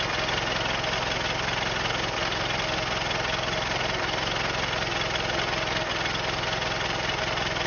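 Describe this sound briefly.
1930 Ford Model A four-cylinder engine idling steadily, with an even, unchanging beat.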